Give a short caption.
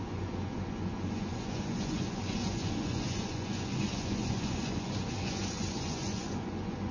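Steady mechanical hum of a kitchen fan or stove.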